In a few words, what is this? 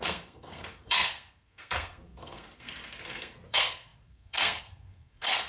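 garage door spring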